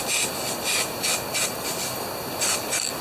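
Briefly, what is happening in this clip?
Aerosol can of etching primer in use.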